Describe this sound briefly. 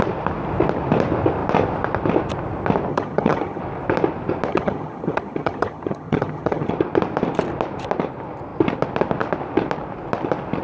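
Fireworks display.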